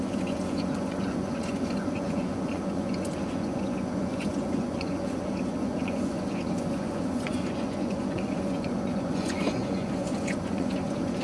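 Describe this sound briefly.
Steady hum inside a parked car's cabin, with scattered small clicks and knocks from food and drink cups being handled.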